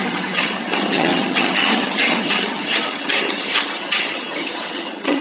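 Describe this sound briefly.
Children playing at a bath tub of water: scattered clatters, knocks and splashes.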